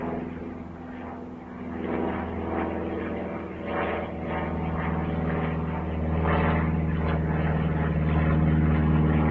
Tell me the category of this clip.
Soundscapes > Other